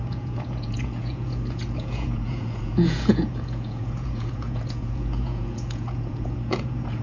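Close-miked chewing and small mouth clicks of someone eating, over a steady low hum, with a short voiced sound about two and a half seconds in.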